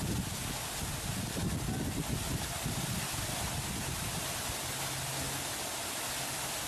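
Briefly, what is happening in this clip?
Steady, loud rushing noise, an even hiss with uneven low rumbling underneath, like wind on the microphone or falling water.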